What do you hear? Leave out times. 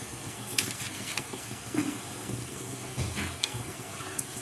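A steady hiss from a pot of sambar cooking in an open aluminium pressure cooker, with a few sharp clicks and knocks as a spoon and ladle touch the pot while it is being stirred.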